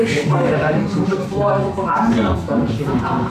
niederheimbach: burg sooneck, restaurant - the city, the country & me: pub of sooneck castle
guests talking with the manager of the pub about train connections
the city, the country & me: october 17, 2010